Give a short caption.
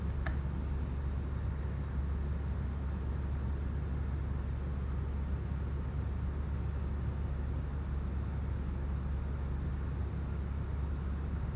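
Steady low rumble with a hiss, unchanging throughout, with three faint short ticks.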